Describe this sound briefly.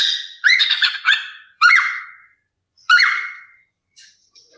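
Cockatiel singing and chattering.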